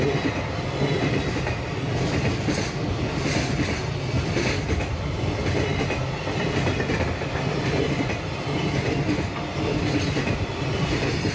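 Freight train of container flatcars rolling past, steel wheels clattering over the rail joints in repeated clicks over a steady rumble, with the last wagon going by near the end.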